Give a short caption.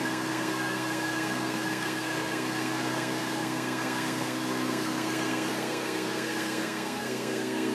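The engine of a Hardy Navigator motor boat runs steadily under way, heard from inside the wheelhouse.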